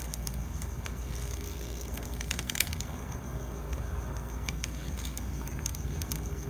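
A cat eating wet cat food from a bowl: wet chewing and smacking clicks in irregular clusters. Under it runs a faint steady high-pitched whine and a low hum.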